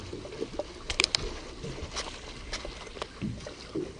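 Low rumble of a boat at sea, with water and wind moving against the hull, broken by a few sharp clicks about a second in and a couple more later.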